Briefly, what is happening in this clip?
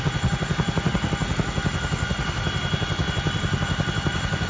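Helicopter in flight, heard from aboard: a steady low rotor and engine rumble with a fast flutter, overlaid by several steady high whines.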